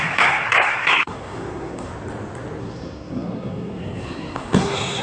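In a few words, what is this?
table tennis ball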